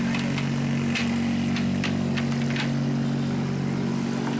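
Small boat engine idling steadily, with a few short sharp clicks and taps as fish are picked out of a cast net.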